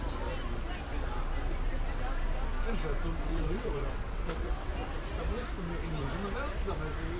cologne, Burgmauer, Taxifahrer Konversation - koeln, burgmauer, taxistand 04
konversationen wartender taxifahrer an kölns touristenmeile dom - zufalls aufnahmen an wechselnden tagen
soundmap nrw: social ambiences/ listen to the people - in & outdoor nearfield recordings